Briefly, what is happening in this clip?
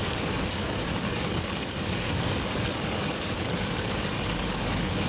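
Heavy rain pelting a car's roof and windshield, heard from inside the car as a steady dense hiss, with the low rumble of the car on the wet road underneath.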